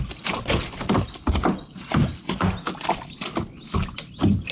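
A freshly landed adungan (hampala barb) flopping in the bottom of a wooden canoe, its body slapping against the hull in a string of irregular knocks, about two a second.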